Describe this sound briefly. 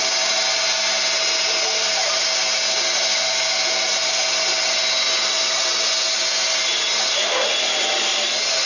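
CNC lathe turning a metal bar with a carbide insert: a steady machine whine over a continuous hiss, with a few brief falling pitch sweeps.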